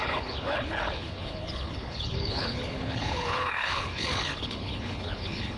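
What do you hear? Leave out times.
Macaws squawking in harsh bursts.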